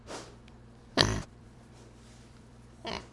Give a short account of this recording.
My friend's wonderful pig, Hank, shuffling and scampering around her house and yard. Sony PCM D50